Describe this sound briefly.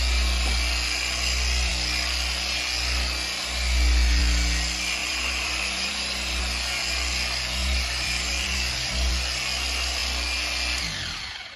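Handheld power buffer with a foam pad running at a steady speed on a setting between 4 and 5, buffing polishing compound into a stainless steel fridge door.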